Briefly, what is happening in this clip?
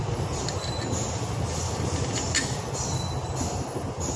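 Parts of a car starter motor being fitted together by hand over steady background noise.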